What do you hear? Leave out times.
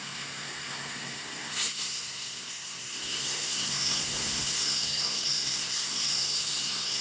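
A steady hiss with a few short clicks.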